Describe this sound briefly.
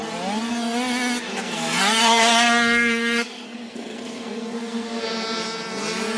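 Several 49cc two-stroke prototype dirt bikes racing past one after another, engines revving hard, their pitch climbing and dropping with throttle and gear changes.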